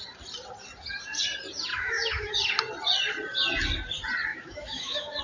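Small birds chirping and twittering: a busy run of short, high calls, several with quick falling notes, with a brief low thump near the end.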